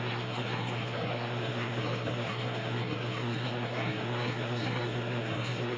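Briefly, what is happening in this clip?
Rollem BCSii business card cutting and slitting machine running: a steady, loud mechanical drone with a strong low hum.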